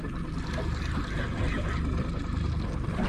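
Boat's outboard motor running at low trolling speed under wind and water noise, with a soft low thump a little past two and a half seconds in.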